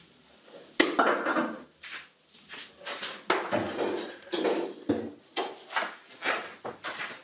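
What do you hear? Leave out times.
Household kitchen clatter of crockery, pots and utensils.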